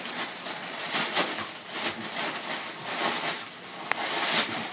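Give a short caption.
Crumpled brown kraft packing paper crinkling and rustling as two dogs dig, nose and tug through a pile of it: continuous uneven scuffling with many short crackles.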